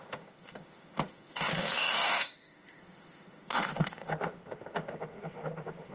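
Cordless impact wrench run in one short burst of under a second, about one and a half seconds in, undoing a nut that holds an ATV wheel spacer to the hub. About three and a half seconds in comes a sharp metal knock, then light clicks and rattles as the spacer is worked loose.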